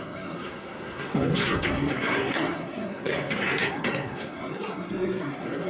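Indistinct voices in a room, with a sudden louder burst about a second in and several sharp clicks and knocks.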